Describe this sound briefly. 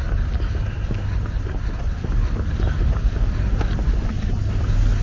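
Steady low rumble of outdoor background noise, with faint scattered ticks and taps over it.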